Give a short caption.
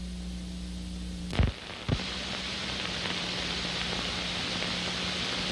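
Steady hum and hiss from the soundtrack of an old videotape transfer.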